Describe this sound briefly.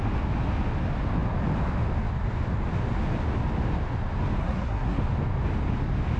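Steady rumble of tyre and wind noise from a car driving along a paved road.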